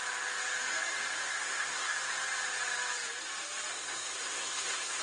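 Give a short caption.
Handheld angle grinder cutting through steel reinforcing rod: a loud steady motor whine over a harsh grinding hiss.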